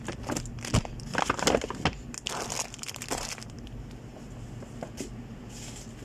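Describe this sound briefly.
Plastic snack wrappers and paper packaging crinkling and rustling as they are handled and packed into a cardboard box.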